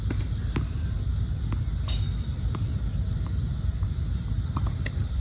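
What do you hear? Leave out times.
Tennis ball struck by a racket and bouncing on a hard court.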